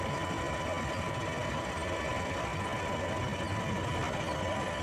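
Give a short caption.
Motor scooter's engine and road noise at a steady cruising speed, with a thin steady whine over it.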